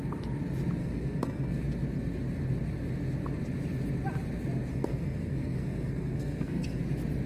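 Tennis ball struck by rackets during a doubles rally on a hard court: three sharp pops about three and a half seconds apart, with fainter ticks between. Under them runs a steady low rumble.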